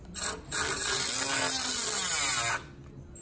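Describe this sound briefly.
Die grinder with a cutoff wheel grinding rust and debris out of the snap ring groove of a steel wheel hub. It runs in repeated bursts that stop and start, and its whine rises and falls in pitch as the wheel bites into the metal.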